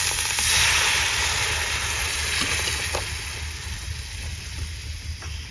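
A pan of hot fried onion-tomato masala sizzling after a little water is added. The hiss swells about half a second in and then slowly fades to a lighter simmering sizzle.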